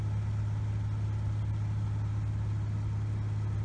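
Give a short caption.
Cessna 180 Skywagon's Continental O-470 six-cylinder engine and propeller running at a steady in-flight power setting, heard from inside the cockpit as a loud, unchanging low drone.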